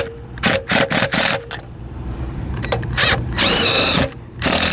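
Cordless drill driving screws through the bottom bracket of an RV awning support arm into the motorhome wall. The motor whines in several short bursts over the first second and a half, then runs in longer bursts from about three seconds in to near the end, its pitch dipping and rising as each screw seats.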